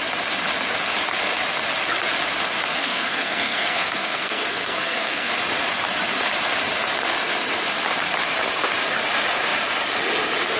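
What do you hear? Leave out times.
Monkey Mania Magic Wand hand-held iron sparkler burning with a steady high hiss, with a sharp pop now and then.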